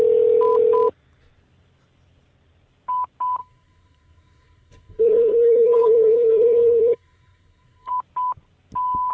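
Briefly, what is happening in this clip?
Telephone ringback tone.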